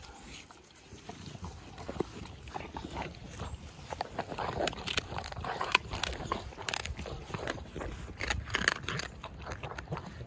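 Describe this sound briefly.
Two bully-type dogs eating food scraps off the ground: steady, irregular chewing with many short clicks and smacks.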